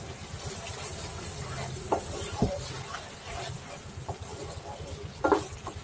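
Wooden spatula stirring and scraping a thick spiced masala paste around a non-stick frying pan, with a few knocks against the pan, the loudest about five and a half seconds in. The paste sizzles softly as it cooks down.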